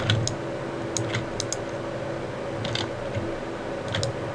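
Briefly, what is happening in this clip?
Irregular clicks of a computer mouse and keyboard while selecting and moving parts of a 3D model, over a faint steady hum.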